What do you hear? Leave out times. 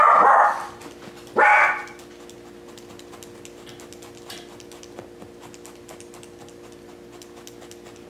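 A dog barking.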